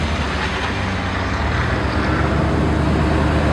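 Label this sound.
vehicle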